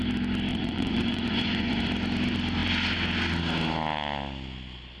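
1977 Air Tractor spray plane's nine-cylinder Pratt & Whitney radial engine and propeller on a low fly-by: a loud, steady drone that drops in pitch as the plane goes past about four seconds in, then fades as it flies away.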